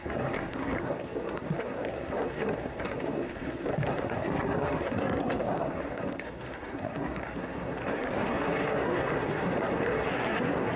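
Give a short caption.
Downhill mountain bike rolling fast over a dirt forest trail: a steady rush of tyre and wind noise with scattered clicks and knocks from the bike over bumps.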